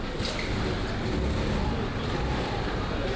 Chaguan St., Banqiao Dist., New Taipei City - Walking in a small alley
Walking in a small alley, Walking through the market
Please turn up the volume a little. Binaural recordings, Sony PCM D100+ Soundman OKM II
New Taipei City, Taiwan, 31 July 2015, 07:22